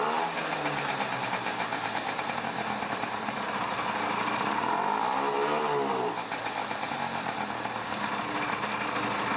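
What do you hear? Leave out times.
1986 Honda Spree 50cc two-stroke scooter engine running on the bench.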